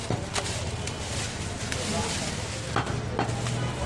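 Heavy butcher's cleaver chopping goat meat and bone on a wooden log chopping block: one sharp chop just after the start and two more close together about three seconds in, with lighter knocks between.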